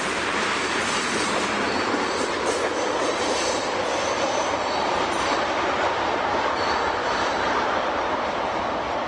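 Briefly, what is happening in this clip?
Freight cars rolling past on steel rails: a steady rumble with rapid clicking and clattering of wheels over the track, and brief high-pitched wheel squeals.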